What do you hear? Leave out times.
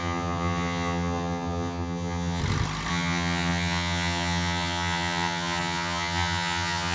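Boat engine running steadily, its pitch shifting a couple of times, under a loud rushing noise of water.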